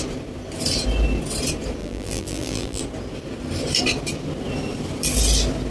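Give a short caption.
Scissors snipping through fabric: about six short, crisp cuts at uneven intervals, with soft handling of the cloth in between.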